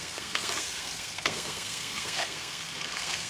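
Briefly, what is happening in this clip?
Browned ground meat sizzling loudly in a cast-iron pot on a camp stove as milk is poured in.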